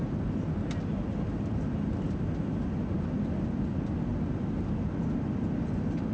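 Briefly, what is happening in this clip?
Loud, steady cabin noise of an Airbus A380 climbing after takeoff, heard at a window seat over the wing.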